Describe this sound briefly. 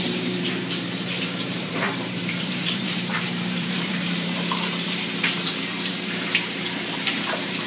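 Kitchen tap running into a sink.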